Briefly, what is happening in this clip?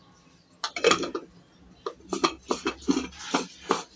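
Dry seeds and pods rattling and clinking as they are tipped from a stainless steel bowl into a glass grinder jar.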